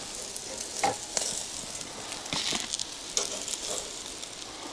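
Bacon cheeseburgers sizzling on a grill grate over a fire pit, with scattered clicks and scrapes as a metal spatula lifts them onto a paper plate.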